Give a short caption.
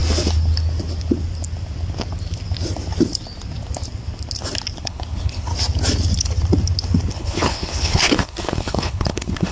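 Goat kid sucking and mouthing a person's finger: scattered small wet smacking clicks.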